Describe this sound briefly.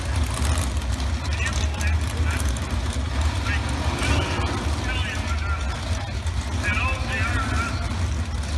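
Vintage gasser drag cars' engines running at the starting line.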